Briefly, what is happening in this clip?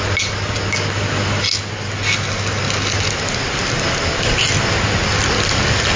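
Metal spoon scraping and clicking against a stone mortar as soft dough is scooped out, with a plastic bag crinkling; irregular scrapes and a few sharper clicks.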